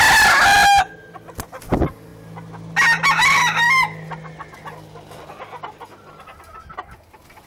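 Rooster crowing twice at close range, each crow about a second long: the first very loud right at the start, the second about three seconds later. A short knock comes between them.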